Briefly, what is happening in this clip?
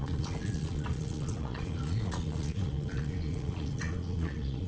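Close-miked wet chewing and lip-smacking of a mouthful of rice and curry, with soft squelches of fingers mixing rice on the plate: many small wet clicks scattered over a steady low hum.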